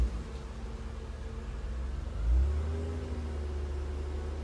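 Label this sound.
car cooling fan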